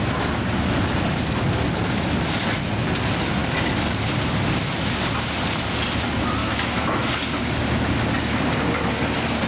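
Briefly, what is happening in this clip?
Large demolition excavators' diesel engines running under load as their hydraulic concrete shears crush a concrete bridge deck: a steady engine drone under continuous crackling of breaking concrete and falling rubble, with a few sharper cracks.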